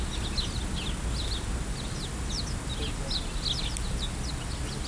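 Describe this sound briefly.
Small birds chirping over and over, many short high calls.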